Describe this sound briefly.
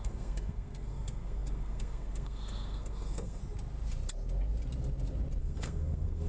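Car heard from inside the cabin: steady low engine and road rumble.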